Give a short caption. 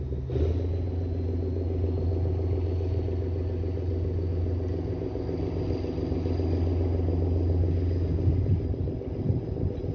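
Diesel railcars of a heritage train approaching and passing.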